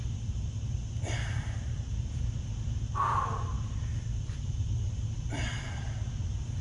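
A man's hard exhales of effort while curling dumbbells: three short puffs of breath about two seconds apart, the middle one the strongest, over a steady low hum.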